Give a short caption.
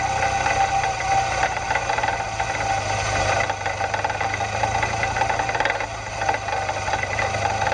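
Twin-cylinder engine of a BMW GS adventure motorcycle running at a steady pace on a gravel track, heard from on board.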